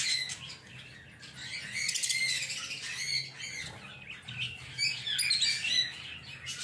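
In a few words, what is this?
budgie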